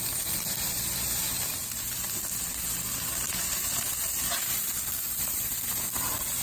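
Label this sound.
frying steak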